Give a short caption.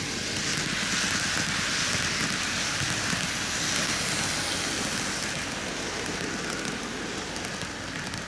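N-gauge model train, a Microace Keio 9000 series set, running past on model railway track. It makes a steady crackling hiss of wheels on rails with scattered clicks.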